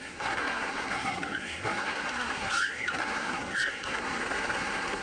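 Drill press running with a brass-bodied cutter boring into a hardwood block: a steady motor whine and cutting noise that starts about half a second in, with two short squeals of the cutter in the wood about a second apart near the middle.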